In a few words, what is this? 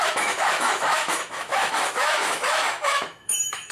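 hacksaw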